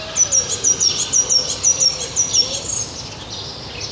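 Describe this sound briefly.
Wild birds singing.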